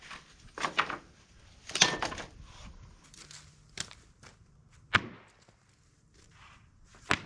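Freshly sawn red pine boards being handled and set down on a lumber stack: several separate wooden knocks and thuds a second or two apart, the loudest about two seconds in.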